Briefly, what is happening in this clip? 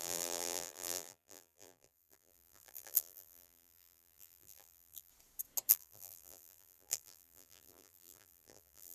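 Small domestic electric sewing machine stitching fabric patches onto terry towelling in short runs.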